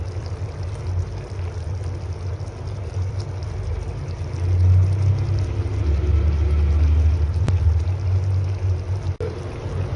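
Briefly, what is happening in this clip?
Prawn curry bubbling and sizzling in a metal karai.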